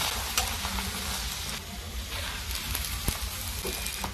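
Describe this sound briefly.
Chapati sizzling as it fries in oil on a hot heavy pan, with a few sharp clinks and knocks of a utensil against the pan.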